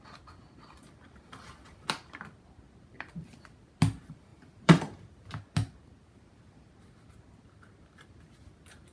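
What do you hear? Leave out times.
A few sharp, scattered taps and knocks of handling on a crafting table: small cardboard mini pizza boxes being pressed and set down on a board, and a glue bottle put down.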